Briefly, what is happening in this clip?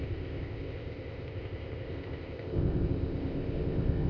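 1995 Kawasaki ZX-6R's inline-four engine, heard from the rider's seat over wind rush. It holds a steady speed.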